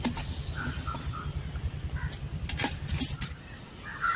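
A few sharp clicks and clinks, two just after the start and two close together about three seconds in, over quiet outdoor ambience with short faint bird chirps.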